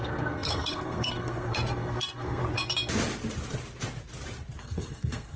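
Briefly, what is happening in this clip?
A pot of red stew simmering over a steady low hum, with a few clicks and knocks.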